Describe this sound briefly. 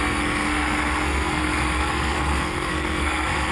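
Sport motorcycle's engine running at a steady cruise, with wind and road noise rushing past.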